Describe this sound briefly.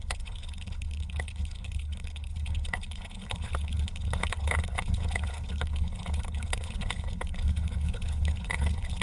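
Mazda Miata roadster driving with the top down: a steady low rumble of engine, tyres and wind buffeting the open cockpit.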